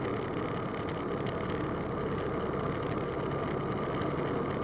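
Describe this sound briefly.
Roland Aircraft Z602 ultralight's piston engine and propeller running at takeoff power, a steady drone heard inside the cockpit through the takeoff and initial climb.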